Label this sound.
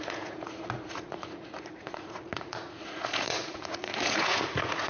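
plastic wrapper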